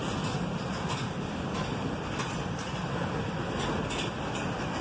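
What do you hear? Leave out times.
Boxcars and tank cars of a passing freight train rolling by on the rails.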